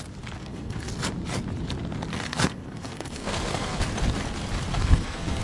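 Stiff paper charcoal bag being torn and unfolded open, with crackling rustles and sharp crinkles. About three seconds in, a denser rattling rush begins as the bag is tipped and charcoal pours into a steel mangal.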